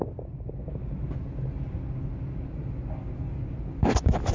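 Steady low rumble, then near the end a few loud rustling scrapes as cat fur and a hand brush against the phone's microphone.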